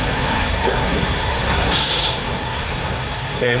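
A 2015 Ford Escape's engine idling with a steady low hum, started for the caster sweep. A short, sharp hiss cuts in about two seconds in.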